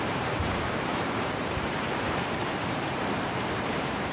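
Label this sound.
rain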